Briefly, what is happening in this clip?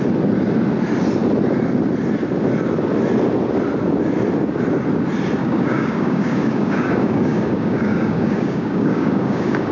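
Road bike at about 38 km/h: a steady rush of wind over the handlebar camera's microphone with the tyres humming on asphalt.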